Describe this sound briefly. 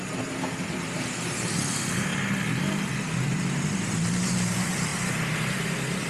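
Street traffic: cars and motorbikes driving past.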